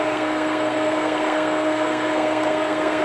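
A steady electrical hum, two even tones over a light hiss, unchanging throughout.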